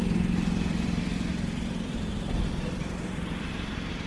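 A steady low engine hum at a constant pitch, as of a vehicle idling.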